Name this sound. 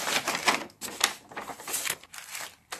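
paper and plastic bags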